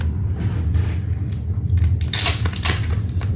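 Trading card being slid into a plastic penny sleeve and handled: a string of light plastic rustles and clicks, with a louder crinkle about two seconds in as it is set down on the foil pack wrappers.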